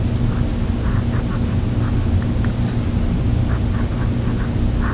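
Namiki Falcon fountain pen with a soft fine nib writing cursive on Rhodia dot-grid paper: faint, short scratching strokes of the nib across the page.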